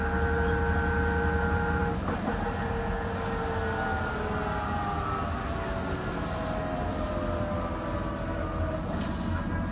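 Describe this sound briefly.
BMC Procity city bus cruising at high speed in sixth gear, heard from inside the passenger cabin: a steady gear whine from the differential and ZF Ecomat automatic gearbox over engine and road rumble.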